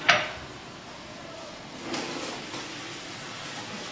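A single sharp clack of hard plastic about a third of a second in, as the automatic cooking machine is handled, followed by steady low background noise.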